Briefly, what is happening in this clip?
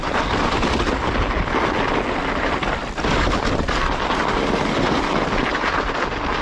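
Mountain bike riding over a snow-covered trail: continuous crunching and crackling of the tyres through snow, mixed with rattling from the bike.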